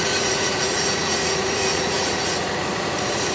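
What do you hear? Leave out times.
Heavy crane machinery running steadily: a dense, even mechanical noise with several steady whining tones over it.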